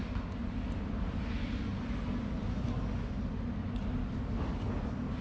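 A steady low machine drone. A few faint clicks and knocks come from a knife cutting into a yellowfin tuna's head.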